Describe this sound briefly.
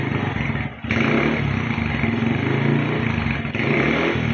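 Single-cylinder Honda motorcycle engine running on a standard Honda Megapro carburettor, idling steadily.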